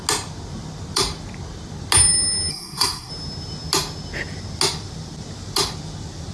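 Steady, even ticking, about one tick a second, like a clock. One tick about one and a half seconds in carries a short bell-like ding that rings out and fades.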